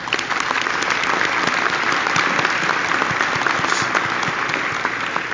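Applause from a small crowd: a few separate claps at first, thickening into steady clapping, then fading out near the end.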